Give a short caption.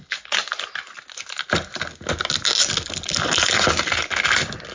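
Small toy box packaging being torn open and crinkled by hand: a few light clicks and taps, a short pause.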